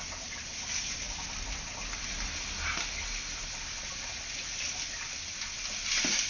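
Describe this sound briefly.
Sliced carrots sizzling in an oiled wok.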